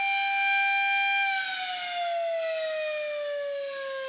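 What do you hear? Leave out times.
Sterling Model M electromechanical siren sounding the attack/wail signal.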